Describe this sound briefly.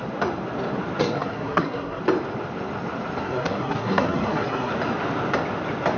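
15-inch-gauge miniature railway passenger coaches rolling slowly past, their wheels clicking over the rail joints, with a faint wheel squeal now and then.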